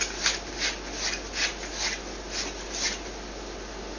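A cat treading its paws on hanging file folders, each step making a short scratchy rustle of the folder card, about two or three a second, stopping about three seconds in.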